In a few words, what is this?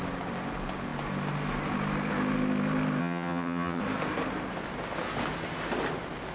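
truck engine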